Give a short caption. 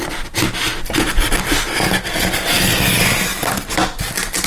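Clear packing tape being peeled and torn along the seam of a cardboard shipping box, a run of rasping tearing with cardboard scraping and rustling as the flaps are pulled apart.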